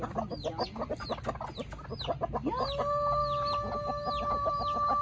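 A flock of backyard chickens clucking busily, with high falling chirps repeating throughout. About two and a half seconds in, one long call at a steady pitch rises in and holds for over two seconds: a rooster crowing.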